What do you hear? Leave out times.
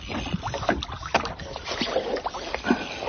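Small waves lapping and slapping against the hull of a boat drifting on open water: irregular short splashes and knocks, with a low wind rumble underneath.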